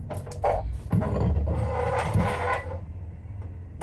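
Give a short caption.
A small green propane cylinder is handled and the camping stove's hose adapter is screwed onto its valve. There are several sharp metal clicks.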